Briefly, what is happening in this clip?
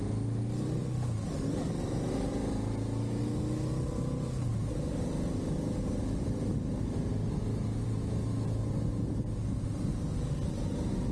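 Motorcycle engine running on the move, its pitch rising and falling repeatedly as it accelerates and eases off, over a steady rush of wind and road noise.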